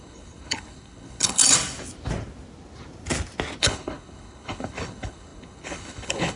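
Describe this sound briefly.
Short scratchy handling sounds at a fly-tying vise: scissors snipping white floating yarn into wing tufts.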